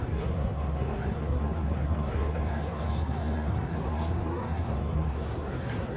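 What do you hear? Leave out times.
Outdoor ambience.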